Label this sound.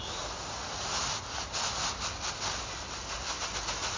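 plastic bag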